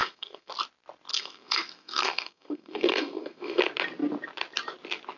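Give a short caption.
Close-miked eating.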